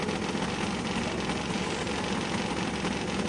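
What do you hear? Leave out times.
Drag-racing motorcycle engine idling steadily, a constant low hum with no revving.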